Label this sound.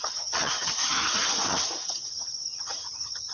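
palm fronds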